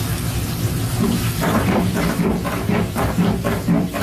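Battered chicken pieces deep-frying in hot oil in an electric deep fryer: a steady bubbling hiss of the oil. From about one and a half seconds in there is a run of faint choppy background sounds.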